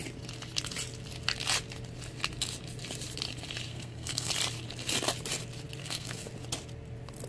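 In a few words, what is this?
wrapping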